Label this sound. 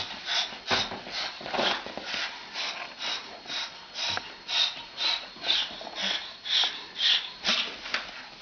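cockatoo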